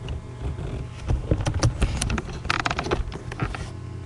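Wooden toy trains and wooden track being handled, giving irregular light clicks and knocks over a steady low electrical hum.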